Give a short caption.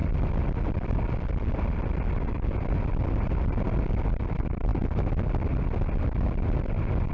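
Loud, steady road and wind noise from a moving car, heavy in the low rumble, with wind buffeting the microphone.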